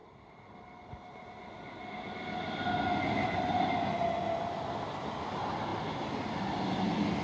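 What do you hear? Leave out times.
Electric multiple-unit local train passing at speed.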